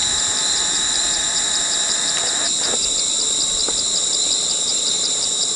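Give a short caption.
Insect chorus: a steady high-pitched trilling with fast, even pulsing.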